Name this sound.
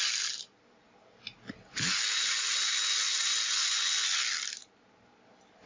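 power ratchet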